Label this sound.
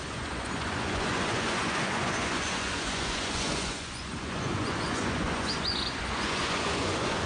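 ocean waves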